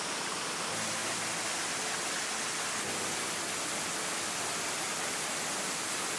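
Steady rush of a small, strong-flowing waterfall pouring into a river pool.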